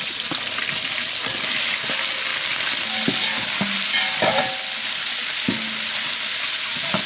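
Sliced onions frying in hot oil in a large metal pot: a steady, loud sizzling hiss, with a metal ladle stirring through them and knocking against the side of the pot now and then, more often in the second half.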